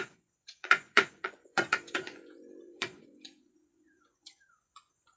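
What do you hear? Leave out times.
Someone eating at a table: a string of sharp clicks from a fork and spoon working a plate of rice.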